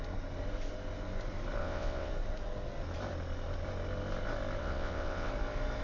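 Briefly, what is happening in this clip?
Motorcycle engine running steadily while being ridden.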